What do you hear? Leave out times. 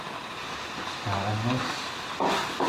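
Chicken frying in a wok over a gas burner.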